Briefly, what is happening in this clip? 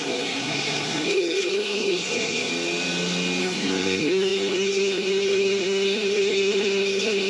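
Becker vacuum pump switched on and spinning up.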